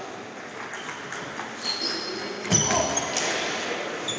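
Table tennis in a large sports hall: ping-pong balls clicking off bats and tables, with voices murmuring in the background and the hall's echo. A few short high squeaks come around the middle, and one heavy thump, the loudest sound, lands a little under three seconds in.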